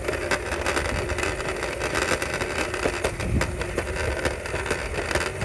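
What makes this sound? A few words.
scooter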